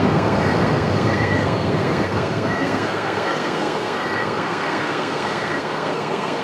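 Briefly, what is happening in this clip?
Jet engines of a Boeing 737 running at taxi power close by: a loud, steady hiss with a high whine.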